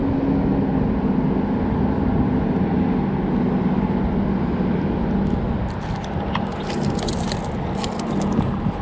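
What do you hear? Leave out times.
Steady engine hum from a motor, with a rumble of wind on the microphone.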